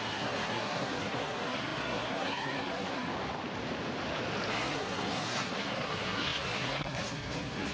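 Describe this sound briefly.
An old Reko tram with trailer rolling over the track.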